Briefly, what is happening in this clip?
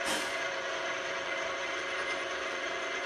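A milling machine's spindle motor running with a steady whine of several tones while drilling a handle held in the vise.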